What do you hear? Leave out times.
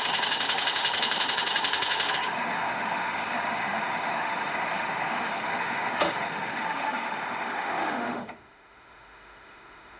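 Lathe running with a 110 mm carbide-tipped saw blade cutting into a metal workpiece, a dense high-pitched cutting noise.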